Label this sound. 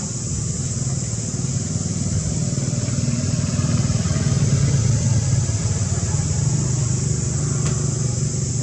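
vehicle engine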